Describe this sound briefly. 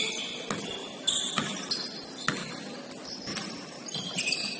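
Basketball shoes squeaking sharply on a hardwood court, with a basketball bouncing and thudding now and then during play.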